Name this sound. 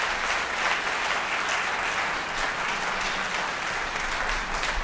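audience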